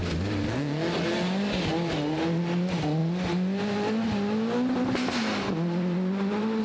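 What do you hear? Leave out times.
Rally car engine, a Vauxhall Nova, revved hard on a special stage. The engine note climbs and drops repeatedly through gear changes and lifts.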